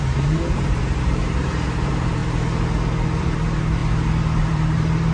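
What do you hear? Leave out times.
Maserati GranTurismo's V8 engine and exhaust pulling steadily while being driven.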